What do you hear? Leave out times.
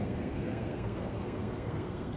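A steady low engine hum.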